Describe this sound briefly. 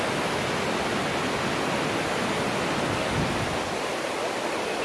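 Waterfall with many cascades pouring down a cliff face into a rocky stream: a steady, even rush of falling water.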